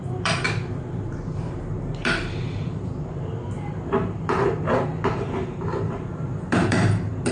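Steel serving spoon stirring chicken in gravy in a pot, knocking and scraping against the pot's rim and sides in irregular clinks, the loudest a pair about six and a half seconds in.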